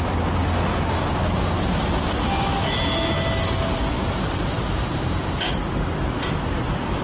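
Hiroshima Electric Railway 5100-series low-floor tram no. 5108 in motion, heard from inside the car. There is a steady rumble, with brief high whining tones that come and go, and three sharp clicks in the second half.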